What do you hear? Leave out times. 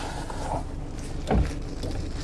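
Camouflage fabric beanbag being handled and pressed onto a car's open window frame as a camera rest: crunching and rustling of its filling and cover.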